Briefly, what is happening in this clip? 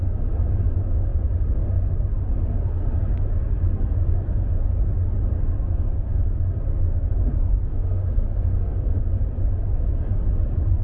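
Steady low engine and road rumble of a moving bus, heard from inside the cabin.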